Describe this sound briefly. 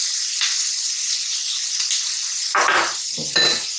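Chopped cabbage and onions sizzling in hot oil in a frying pan, the sizzle easing as the cold cabbage goes in. A plastic spatula knocks and scrapes against the pan a few times.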